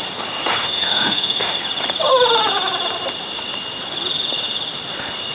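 Night insects chirring in a steady, high, finely pulsing trill, with a couple of brief soft rustles.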